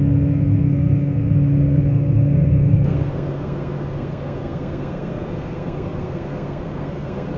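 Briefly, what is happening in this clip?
Pilatus PC-12 NGX's single turboprop engine and propeller droning steadily in the climb after takeoff.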